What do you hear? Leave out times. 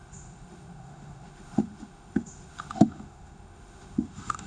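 Foam air filter being pushed and twisted into an ATV's plastic airbox: scattered knocks and thumps with rubbing in between.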